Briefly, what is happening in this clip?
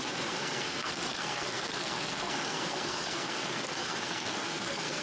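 A shallow stream flows over rocks with a steady rush of water. A few brief splashes and clicks come from hands working eggs and vegetables in the water.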